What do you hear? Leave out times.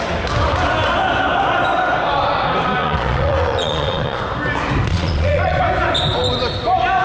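Rubber dodgeballs bouncing and thudding on a hardwood gym floor, with players shouting and chattering throughout, all echoing in a large gymnasium.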